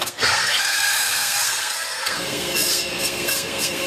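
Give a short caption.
Woodworking power tools cutting and milling white oak boards.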